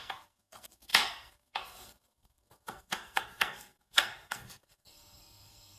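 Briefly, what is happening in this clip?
A knife cutting through a zucchini onto a wooden cutting board in a string of sharp knocks.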